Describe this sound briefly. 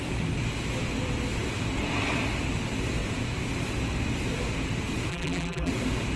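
Steady, even drone of an indoor air-conditioning and ventilation system.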